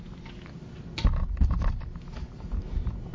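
Handling noise from a camera being moved and repositioned: a few heavy low thumps and knocks about a third of the way in, over a steady low hum.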